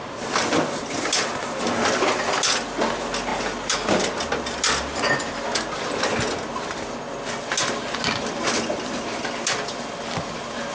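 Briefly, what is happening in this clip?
Irregular light clicks and knocks of bagel halves being handled, set into stainless steel slot toasters and laid on a wooden cutting board, over a faint steady kitchen hum.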